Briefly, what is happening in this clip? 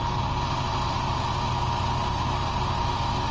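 Engines running steadily as a farm tractor tows a pickup truck stuck in a snow-filled ditch.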